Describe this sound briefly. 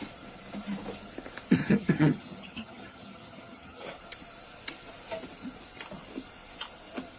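Close-miked chewing and mouth sounds: scattered small clicks.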